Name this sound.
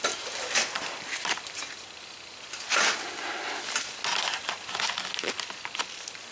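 handling noise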